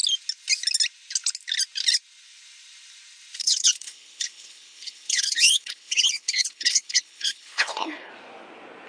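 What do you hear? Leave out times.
High-pitched squeaky chatter in quick bursts.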